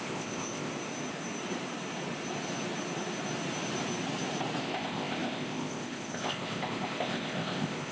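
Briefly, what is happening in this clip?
Steady industrial noise from an induction billet heating line and mill machinery, with a constant high-pitched whine over a rushing hum.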